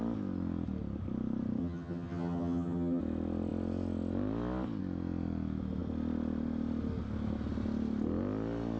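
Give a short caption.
Yamaha Warrior 350 quad's single-cylinder four-stroke engine running hard through its aftermarket exhaust, heard from on board, its pitch climbing and dropping with the throttle several times.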